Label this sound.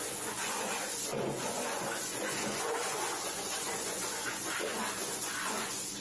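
hose water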